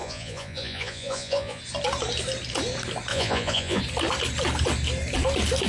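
Heavy cream sloshing in a lidded glass mason jar as it is shaken by hand, with faint splashing and light knocks of liquid against glass and lid. The sounds start about a second in and grow louder and more frequent.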